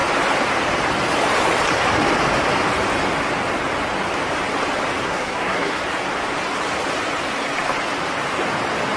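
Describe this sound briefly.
Steady rushing noise.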